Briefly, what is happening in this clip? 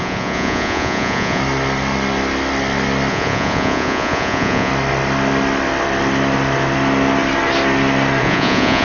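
Paramotor engine and propeller running steadily in flight.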